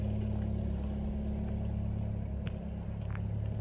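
A parked van's engine idling steadily, a low even hum, with two faint clicks in the second half.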